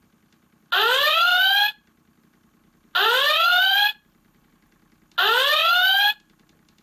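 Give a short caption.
ThinkGeek USS Enterprise door chime playing the Star Trek red alert klaxon through its small speaker.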